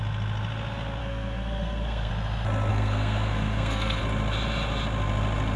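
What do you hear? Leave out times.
Doosan DX55 excavator's diesel engine running steadily under work as it digs and loads soil, with a few brief sharp knocks spread through it.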